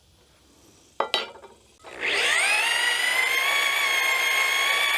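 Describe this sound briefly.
A few light clicks.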